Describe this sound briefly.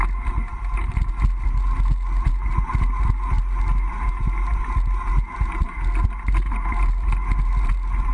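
Riding a mountain bike: steady wind rumble on the action camera's microphone with tyre and road noise and small irregular rattles from bumps in the street surface.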